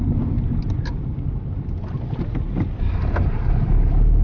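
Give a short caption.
Engine and tyre rumble of a car driving, heard from inside the cabin, with a few light clicks and knocks.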